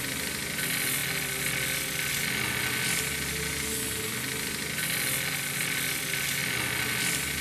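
Small cue-repair lathe running: its electric motor spins a wooden pool-cue shaft while the cutter head travels along it, shaving the wood, with a steady high whine throughout.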